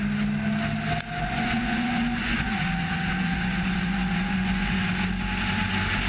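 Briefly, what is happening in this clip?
Race car engine heard from the open cockpit under hard driving.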